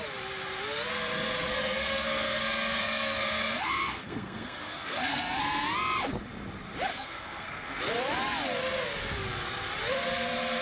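ImpulseRC Alien 5-inch FPV racing quadcopter's motors and propellers whining, the pitch swooping up in sharp bursts of throttle and dropping away as the throttle is cut, several times over. Rushing wind noise runs under it.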